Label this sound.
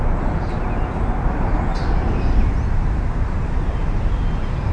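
traffic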